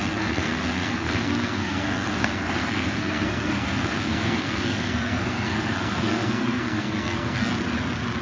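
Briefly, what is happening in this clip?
A pack of motocross bikes racing on a dirt track, many engines running hard at once in a loud, steady mass of overlapping engine notes.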